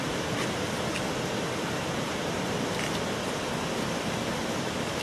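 Large waterfall's steady rushing roar, an even wash of water noise without a break, with a few faint ticks.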